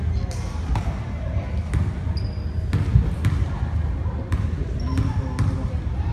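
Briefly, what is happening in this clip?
Basketball bounced on a hardwood gym floor, a series of separate thuds, over voices in the echoing gym.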